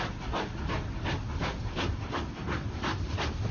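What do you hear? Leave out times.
Steam locomotive working along at speed.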